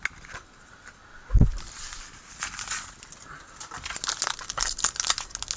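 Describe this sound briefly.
Foil wrapper of an Upper Deck Artifacts hockey card pack being torn open and crinkled in the hands.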